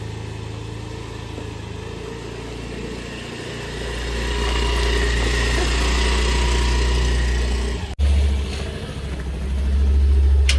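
Motorcycle engine running while under way, getting louder about three and a half seconds in and cutting out for a moment about eight seconds in.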